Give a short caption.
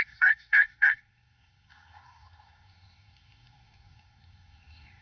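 Turkey pot call scraped with a wooden striker, giving two runs of hen yelps: a short run of about seven notes.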